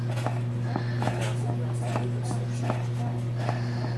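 Felt-tip marker scratching and tapping on a cotton t-shirt in short strokes, heard as faint scattered ticks over a steady low electrical hum.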